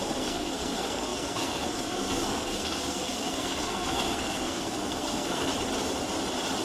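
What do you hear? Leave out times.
Recorded sound of a moving steam train: a steady, even rush of running noise with no distinct beats.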